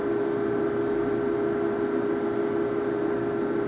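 A steady, unchanging hum of a few even tones over quiet room tone, with no other event.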